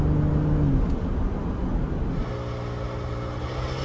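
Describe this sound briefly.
Ford F-150's 2.7-litre twin-turbo EcoBoost V6 accelerating through a Gibson 3-inch single side-exit aluminized cat-back exhaust. The engine note climbs and drops back several times as the transmission shifts up. It is heard at the tailpipe.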